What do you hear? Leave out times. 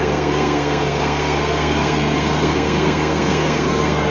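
Gas-powered leaf blower engine running at a steady high speed.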